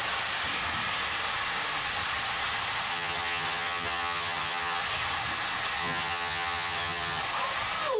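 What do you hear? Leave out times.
Steady hiss of running water from a bathtub tap or hand shower.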